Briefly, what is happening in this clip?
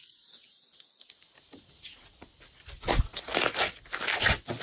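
Glossy slime being squished, stretched and folded by hand, giving irregular crackles and pops.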